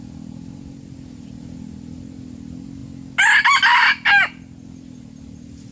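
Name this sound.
rooster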